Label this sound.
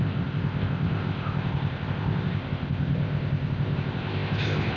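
engine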